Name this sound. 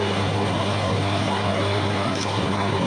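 hum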